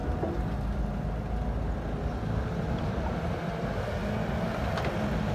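Hydraulic excavator's diesel engine running steadily while it loads a dump truck. A short thud comes right at the start as a bucket of soil drops into the steel truck bed.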